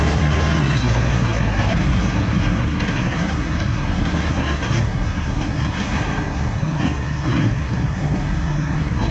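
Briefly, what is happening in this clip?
Jeep Wrangler TJ's engine running at low, steady revs as it crawls up a loose, rocky trail.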